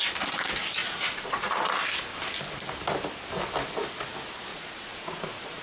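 A page of a large photo book being turned by hand. A crisp paper rustle with a few flicks starts about half a second in and peaks near the middle, followed by a few softer rustles as the page settles.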